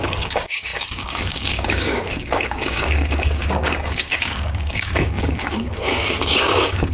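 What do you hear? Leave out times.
Close-miked eating sounds of two people slurping and chewing saucy instant noodles: wet smacking and sucking, with a few longer, louder slurps.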